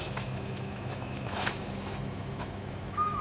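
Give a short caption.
Steady high-pitched insect chorus from the surrounding woods.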